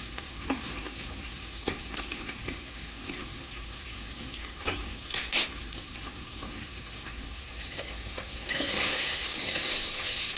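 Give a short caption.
Green peas boiling in water in a steel saucepan on a gas stove: a steady hiss with scattered sharp pops and clicks.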